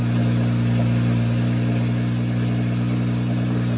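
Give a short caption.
A 2011 BMW 335is's twin-turbo 3.0-litre inline-six idling steadily, heard from inside the car's cabin.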